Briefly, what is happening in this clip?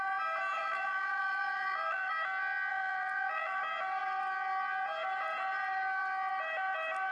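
Ambulance engine and tyres growing steadily louder as the vehicle approaches.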